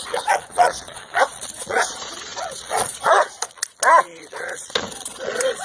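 German shepherd barking repeatedly at a helper hidden in a training hide, a short bark about every half second, the loudest two about three and four seconds in.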